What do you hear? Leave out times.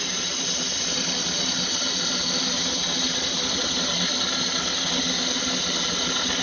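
Bowl gouge cutting the outside of a spinning walnut bowl blank on a wood lathe, a steady scraping cut of shavings over the lathe motor's hum, while the blank is trued and the chainsaw marks are turned away.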